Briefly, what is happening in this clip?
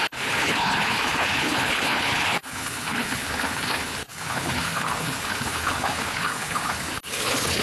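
Hot cooking oil sizzling and spattering in a pot, a dense steady hiss.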